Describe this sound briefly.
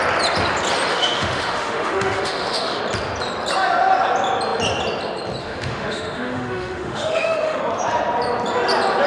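Basketball being dribbled on a hardwood court during live play, with short, repeated bounces amid voices shouting and calling in a large hall.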